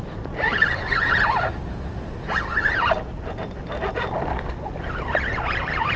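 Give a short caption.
Spinning reel being cranked in short, irregular bouts while reeling in a hooked ladyfish, over a steady low rumble of wind and water.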